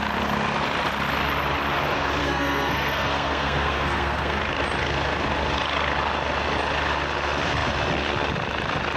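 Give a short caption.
Agusta AW109 SP twin-turbine helicopter running as it lifts off and hover-taxis toward the camera.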